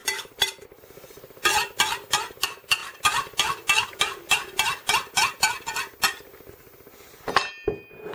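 A knife blade trimming pastry against the rim of a pie plate, scraping in quick even strokes about three a second, with a short pause about half a second in. Near the end a single clink with a brief ring.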